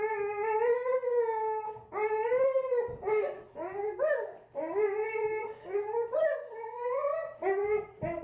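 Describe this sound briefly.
A dog whining and howling in long, wavering calls, one after another with brief breaks, its pitch sliding up and down.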